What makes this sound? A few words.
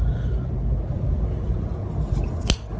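folding knife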